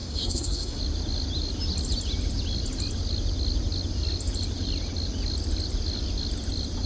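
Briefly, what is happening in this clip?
Outdoor insect chorus: a steady, fast-pulsing high trill, with short high bird chirps and small falling calls scattered through it. A low rumble runs underneath.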